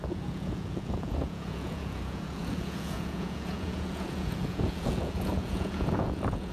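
Wind buffeting the microphone over the steady low hum of a motorbike engine while riding along.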